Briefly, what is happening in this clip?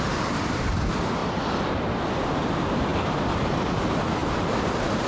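Ocean surf breaking and washing up a beach in a steady rush.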